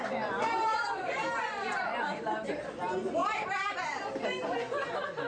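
Several people talking at once: indistinct chatter in a large room.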